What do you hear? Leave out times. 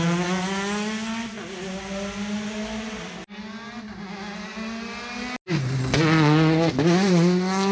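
Rally car engines at full throttle on a gravel special stage: the engine note climbs, drops at each gear change and climbs again, with quick up-and-down revving, in several short cuts.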